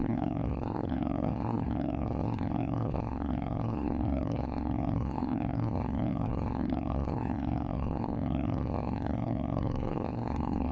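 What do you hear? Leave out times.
Harley-Davidson Forty-Eight's air-cooled 1200 cc Evolution V-twin running through a Vance & Hines aftermarket exhaust, holding a steady, unchanging engine speed.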